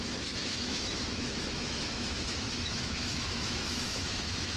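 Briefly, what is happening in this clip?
Double-stack intermodal freight cars rolling past: a steady rumble and hiss of steel wheels on the rails.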